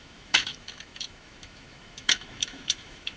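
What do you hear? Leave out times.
Scattered sharp clicks and light knocks on an aluminium boat deck as a caught salmon and gear are handled.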